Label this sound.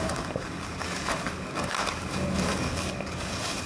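cling film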